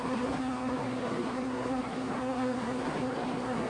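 Southeastern Class 395 Javelin electric multiple unit standing at the platform, its onboard electrical equipment giving a loud, steady hum with several held tones over a constant whirr.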